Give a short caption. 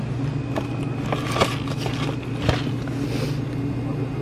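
A steady low hum.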